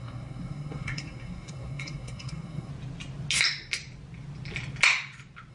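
Aluminium can of sparkling water being opened by its pull tab: light fingernail clicks on the tab, then a crack with a short fizzing hiss a little past halfway, and a second, sharper crack and hiss about a second and a half later.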